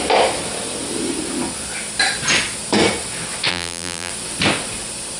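A caulk gun being handled during caulking: about seven sharp clicks and knocks at uneven intervals, the loudest about two and a half seconds in.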